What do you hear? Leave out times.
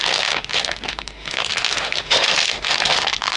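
Plastic-foil snack packets, a Lay's chips bag among them, crinkled and torn open by hand in dense crackling.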